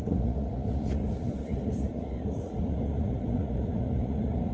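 Dust devil wind gusting over the microphone: a steady low rumble.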